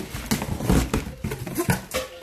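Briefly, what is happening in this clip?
Cardboard box being opened and handled by hand.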